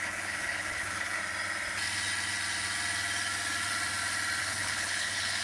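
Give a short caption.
Volvo common-rail diesel engine running at a steady, held speed of about 2000 rpm, with no rise or fall in revs.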